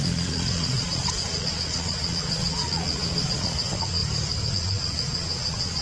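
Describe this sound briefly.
Steady high-pitched insect chorus, a fast even trill that holds unchanged throughout, with a few faint short chirps over it.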